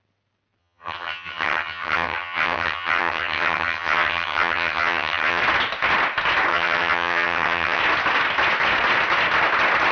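A crowd breaking into applause. After about a second of silence, scattered claps start and quickly build into dense, steady clapping.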